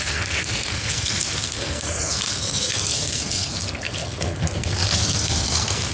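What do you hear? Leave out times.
Jet of water spraying onto a soaked rug, a steady hiss that breaks off briefly several times, with a low steady hum underneath.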